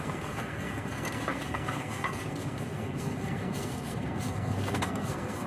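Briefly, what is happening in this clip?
Light clicks and scrapes of a new spin-on oil filter being screwed onto the engine by a gloved hand, over a steady background of outdoor noise.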